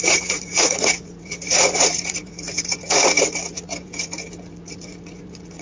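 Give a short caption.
Small plastic bags of diamond painting drills being handled, crinkling and rattling in several short bursts.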